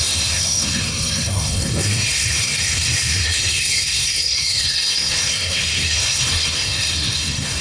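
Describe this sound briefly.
Double-stack intermodal well cars rolling past on the rails: a steady low rumble of steel wheels on track, with a continuous high-pitched wheel squeal over it.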